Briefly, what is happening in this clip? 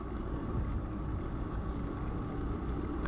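Wind rushing over the microphone and the hum of a knobby mountain-bike tyre rolling on asphalt, with an occasional light click or rattle from the bike.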